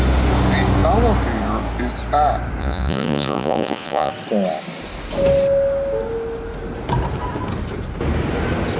Soundscapes > Urban
NESS MYBLOCK2812
Needed a place to upload this so it wouldn't save directly to the lab computers. Collection of key sounds in my neighborhood I recorded across a four-day span.
field-recording, neighborhood, outdoors